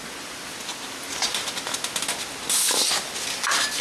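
Sheets of paper being handled and swapped: a few light ticks, then a short rustle about three seconds in.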